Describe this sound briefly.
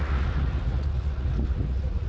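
Steady low rumbling wind buffeting the microphone of a camera moving along a cycle lane.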